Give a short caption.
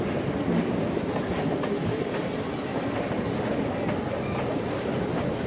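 Passenger train running, heard from an open coach doorway: steady rumble with wheel clatter over the rails.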